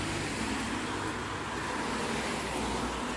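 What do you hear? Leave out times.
Road traffic.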